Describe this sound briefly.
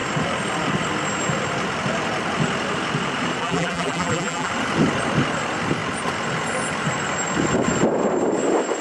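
Fire truck engines running as the apparatus rolls slowly past in a parade.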